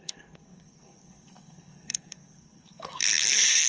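Spinning reel on an ultralight rod being cranked while bringing in a small hooked bass: a few light clicks, then about a second of steady reeling near the end.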